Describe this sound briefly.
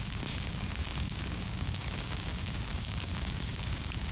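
Scattered water drops ticking irregularly on wet leaves, over a faint steady hiss and low rumble.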